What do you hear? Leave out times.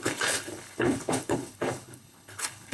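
Tarot cards being shuffled by hand: irregular short rustles and snaps of the cards sliding and tapping against each other.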